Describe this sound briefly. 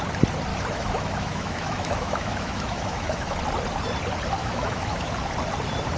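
Steady rushing of flowing water, a stream or brook.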